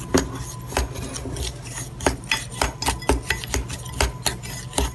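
A metal utensil stirring a brown-sugar spice blend in a glass bowl, clinking against the glass in irregular taps, about two or three a second.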